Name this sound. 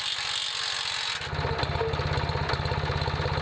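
impact driver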